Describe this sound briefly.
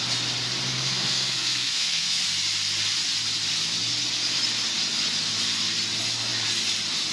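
Belt conveyor of a glass-cullet crushing plant running just after start-up.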